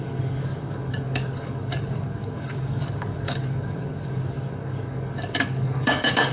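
Metal kitchen tongs clicking and clinking against a ceramic bowl, in two quick bursts of sharp clicks near the end, with fainter scattered taps before that, over a steady low hum.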